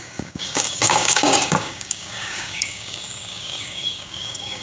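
Cooking oil poured in a thin stream onto raw carrots, beetroot and split lentils in a pressure cooker, a soft steady pour. A cluster of sharp clicks and clinks about a second in is the loudest part.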